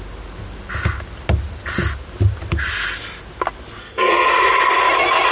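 Barn owl chicks giving short breathy hisses about once a second, with light taps and scuffs on the wood-chip floor of the nest box. About four seconds in, a loud continuous hissing starts suddenly and holds.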